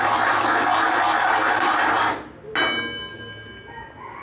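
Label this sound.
spoon stirring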